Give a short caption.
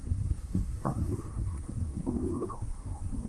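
Muffled low rumble of stream water moving around a submerged camera, with scattered small clicks and knocks.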